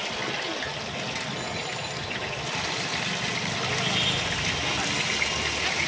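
Marinated chicken pieces deep-frying in a pool of hot oil on a steel street griddle, sizzling steadily, over a low steady hum.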